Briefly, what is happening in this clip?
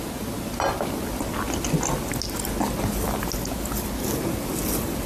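A spoon clinks and scrapes on a plate while rice is spread onto sheets of dried gamtae seaweed.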